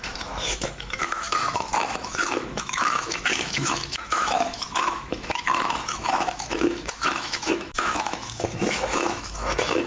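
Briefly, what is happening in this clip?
Hard coloured ice sticks being bitten and chewed, a dense run of sharp cracks and crunches. Short high-pitched falling whines recur among the crunching.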